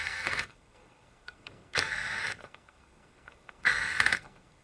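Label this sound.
electric screwdriver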